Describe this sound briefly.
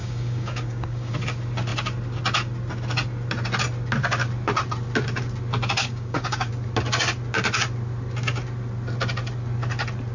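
A two-tined fork pricking pizza dough spread on a baking pan, its tines tapping the pan beneath in irregular sharp clicks.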